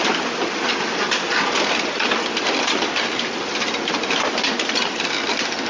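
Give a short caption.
Moored motor boats and marina pontoons being crushed and shoved by a cargo ship's bow: a steady scraping hiss with many irregular sharp cracks and crunches of breaking hulls and fittings.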